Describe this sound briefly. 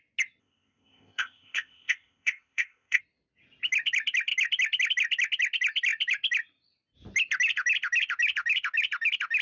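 Caged yellow-vented bulbul (trucukan) singing loudly.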